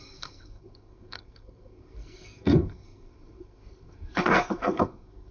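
Cloth rubbing as old thermal paste is wiped off a laptop processor, with small handling clicks. A single sharp knock comes just under three seconds in, and a short run of clattering follows about a second and a half later.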